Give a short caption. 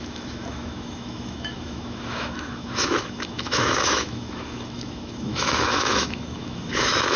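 A person slurping instant ramen noodles in about ten short, loud slurps.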